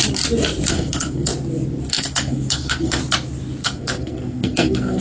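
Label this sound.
headphone button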